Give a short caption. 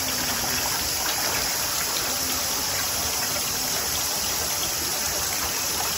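Thin streams of water trickling from a bamboo cover down the face of a stone basin, a faint steady splashing with a high, even hiss.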